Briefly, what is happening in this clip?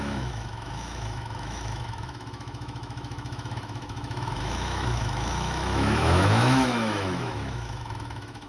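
TVS Fiero F2's 150cc four-stroke single-cylinder engine idling through its exhaust.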